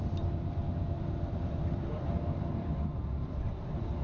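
Steady low rumble of a moving vehicle heard from inside its cabin, with a faint steady hum that stops a little past halfway.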